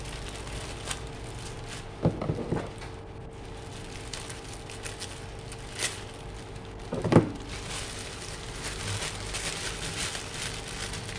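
Parcel wrapping crinkling and rustling as it is handled and pulled open by hand, with two louder knocks of handling, one about two seconds in and one about seven seconds in.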